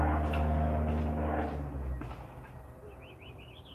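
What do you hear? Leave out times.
A motor vehicle's engine hum passes by.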